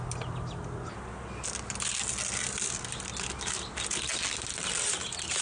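A faint low hum with a few light clicks, then, from about one and a half seconds in, crinkling and rustling with scattered clicks as the plastic protective film and the fridge lid are handled.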